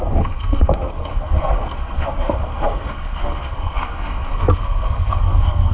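Wind buffeting the microphone with a steady low rumble, over shallow seawater lapping at a rocky shore, with a few short soft knocks.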